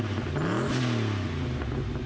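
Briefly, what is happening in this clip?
Turbocharged Ford Fox-body Mustang V8 idling with a rumble through a full 3-inch dual exhaust with Borla XS straight-through mufflers, heard at the tailpipe.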